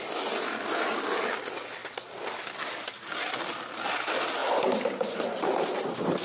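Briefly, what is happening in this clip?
Skateboard wheels rolling over rough ground.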